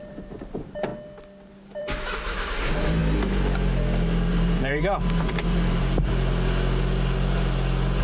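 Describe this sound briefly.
A 2017 VW Golf SportWagen's turbocharged four-cylinder, on a freshly flashed ECU tune, heard from inside the cabin.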